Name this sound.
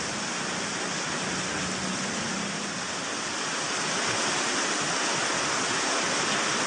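rain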